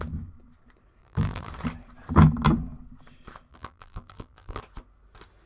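Tarot cards being shuffled by hand: papery riffling and flicking, busiest in the first three seconds, then thinning to a few scattered card clicks.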